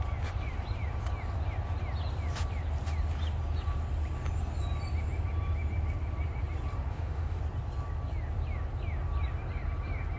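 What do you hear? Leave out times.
Small birds chirping in quick series of short, downward-sliding notes, over a steady low rumble and a faint steady high tone.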